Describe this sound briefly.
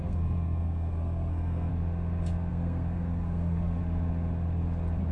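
Opel Kadett GT/E's four-cylinder engine heard from inside the cabin, held at a steady low speed through a 30 km/h zone so the engine note stays almost constant.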